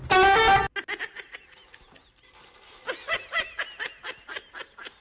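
A loud held tone lasting under a second near the start, then a person laughing in fits of short, breathy, squeaky bursts.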